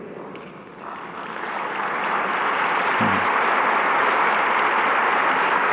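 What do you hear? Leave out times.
Audience applauding.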